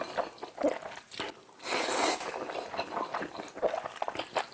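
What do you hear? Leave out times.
Close-miked wet chewing.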